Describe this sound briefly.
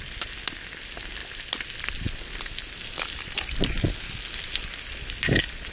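Food frying in a pan: a steady sizzle with frequent small pops and crackles.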